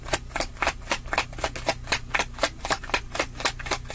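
A tarot deck shuffled by hand: a quick, even run of card clicks, about seven or eight a second, without a break.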